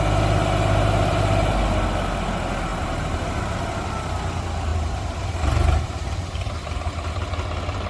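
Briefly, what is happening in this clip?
Swaraj 834 XM tractor's three-cylinder diesel engine running as it tows a loaded soil trolley over soft ground, the revs rising and falling.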